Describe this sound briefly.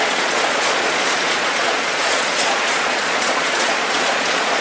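Rainstorm rain falling steadily onto open water, an even hiss dotted with the ticks of single drops.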